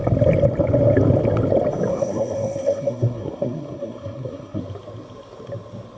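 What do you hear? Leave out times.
A scuba diver breathing through a regulator underwater.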